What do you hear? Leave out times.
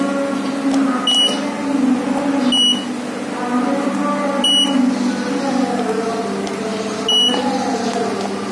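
Control-panel buzzer on a line-tracing AGV robot giving a short, high beep with each button press as the settings menu is stepped through.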